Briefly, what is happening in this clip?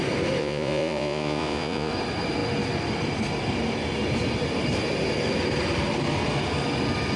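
Class 390 Pendolino electric train departing and accelerating past, with a rising whine from its traction motors.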